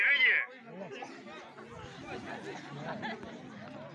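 Crowd of spectators chattering, with one loud high-pitched voice in the first half second before the babble settles lower.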